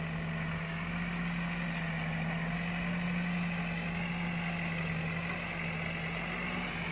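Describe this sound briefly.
Diesel engines of a JCB 3DX backhoe loader and tractors running steadily, a constant low engine drone.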